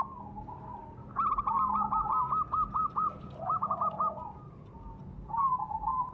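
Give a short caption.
Zebra dove (perkutut) cooing.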